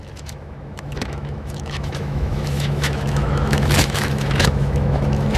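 Thin Bible pages being leafed through by hand, a run of papery rustles and flicks that grows louder as the pages are turned.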